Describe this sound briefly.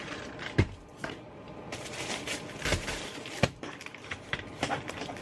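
Rustling and clattering of packaging and stock being handled, with scattered knocks and clicks throughout.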